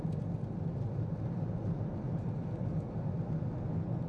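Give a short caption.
Steady, deep cabin noise of a Boeing 777-200ER at cruise, heard from inside the passenger cabin: the constant sound of the engines and airflow over the fuselage.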